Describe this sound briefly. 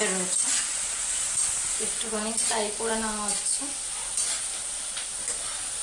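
Food sizzling in a wok while a spatula stirs it.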